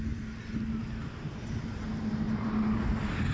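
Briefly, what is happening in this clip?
Van engine idling steadily, with wind rumbling on the microphone.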